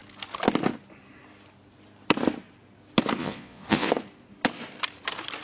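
Claw hammer smashing the charred plastic housing of a microwaved clock radio resting on a plywood board: about six hard blows, roughly a second apart, with a few lighter knocks near the end.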